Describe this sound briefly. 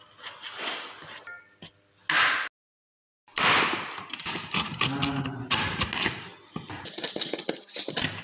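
Hand tools working an olive-wood slab.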